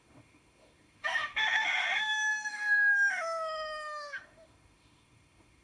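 Rooster crowing once: a single cock-a-doodle-doo about three seconds long, starting about a second in and ending on a falling note.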